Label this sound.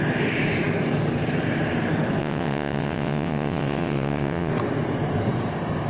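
jet engine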